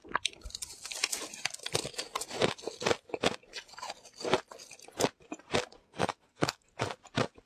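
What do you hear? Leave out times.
Shaved ice with passion fruit pulp and seeds being crunched and chewed in the mouth: a dense run of crisp crunches with a few short pauses.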